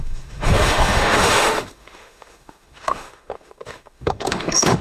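Footsteps crunching on thin snow, with rustling handling noise, a few clicks and a sharp knock just before the end.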